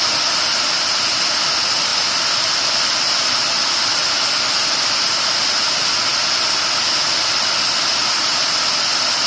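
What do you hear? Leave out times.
Steady rush of a tiered cascade waterfall spilling over rock ledges, with a steady high hiss.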